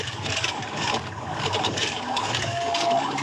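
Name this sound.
police siren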